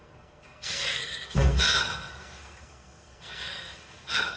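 A young woman's stifled, ragged gasps and crying breaths, muffled behind a sweater sleeve held over her mouth. A heavy low thump comes about one and a half seconds in.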